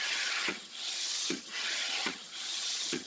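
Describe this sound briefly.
Hand floor pump inflating a balloon.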